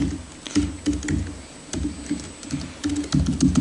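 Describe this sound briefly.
Typing on a computer keyboard: faint keystroke clicks in short, uneven runs.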